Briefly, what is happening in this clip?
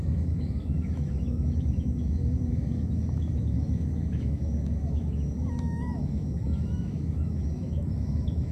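Outdoor wetland ambience.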